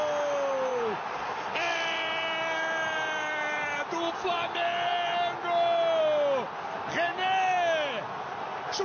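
A Brazilian football commentator's long drawn-out goal cry, "gooool". It is held in several long breaths, and each high note slides down in pitch as the breath runs out. Stadium crowd noise runs underneath.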